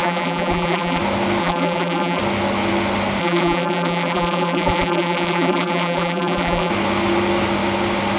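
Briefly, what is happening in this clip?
Siemens Siwamat iQ front-loading washing machine running mid-wash: a steady motor hum with a noisy wash of water in the drum and faint scattered ticks.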